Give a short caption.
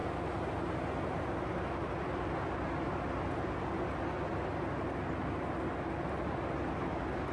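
Passenger train running: a steady rumble with a low hum.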